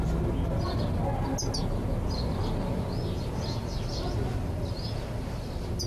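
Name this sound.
goldfinch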